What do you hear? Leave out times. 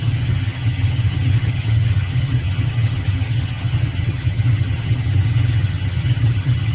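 Marinade-coated chicken pieces frying in oil in a nonstick pan: a steady sizzle with small crackles, over a low steady hum.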